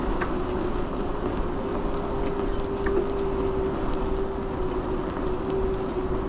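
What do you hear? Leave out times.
Riding an electric bike along a paved path: steady rumble of wind on the microphone and tyres on the pavement, with a steady motor whine from the hub motor.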